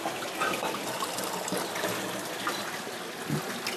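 Water trickling steadily from a tap into a basin, with a few light knocks and clicks scattered through it.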